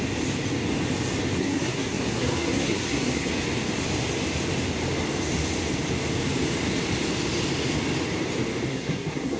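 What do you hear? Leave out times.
A freight train running through a station.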